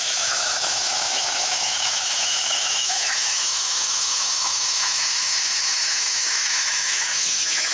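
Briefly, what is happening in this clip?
Hypertherm air plasma torch cutting steel plate.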